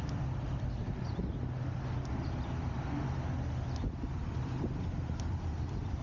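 Steady low rumble of wind on the microphone mixed with road noise while riding an electric scooter.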